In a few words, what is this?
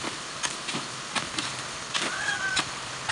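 hoe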